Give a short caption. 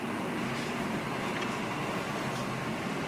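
Steady loud machinery din of a working bakery, with a faint hum that comes and goes and a few light knocks and clatters.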